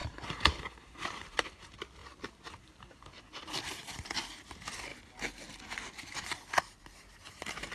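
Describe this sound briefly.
Die-cut patterned cardstock being folded and creased into a small box by hand: paper rustling and crinkling with many scattered sharp clicks.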